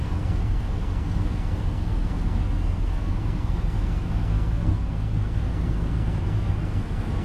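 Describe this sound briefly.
Massey Ferguson 6290 tractor engine running, heard from inside the cab while it pulls a loaded grain trailer.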